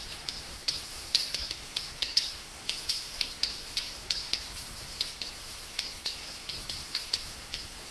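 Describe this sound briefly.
Chalk writing on a blackboard.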